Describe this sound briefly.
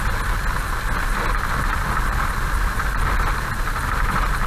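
A car driving slowly along a gravel road, heard from inside the cabin: a steady low rumble of engine and tyres on gravel.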